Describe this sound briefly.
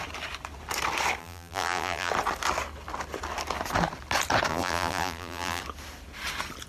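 Close-miked chewing and crunching of fast food.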